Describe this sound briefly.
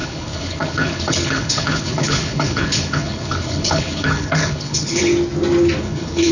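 Whole garam masala spices sizzling in hot oil in a non-stick wok, with a wooden spatula stirring and knocking against the pan in many short clicks.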